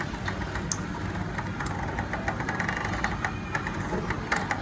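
CNC laser cutter's stepper motors and carriage clicking and ticking in quick irregular steps as the laser head moves during cutting, over a faint steady hum, with a few sharper clicks now and then.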